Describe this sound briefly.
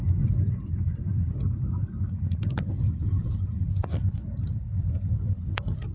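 Car cabin noise while driving: a steady low rumble of engine and road, heard from inside the car.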